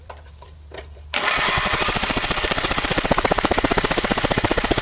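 Wheel Horse A90 garden tractor engine being cranked over, starting suddenly about one and a half seconds in as a fast, even pulsing that keeps going without the engine catching. It is a no-start: the spark is good, and the owner suspects the engine is not getting fuel.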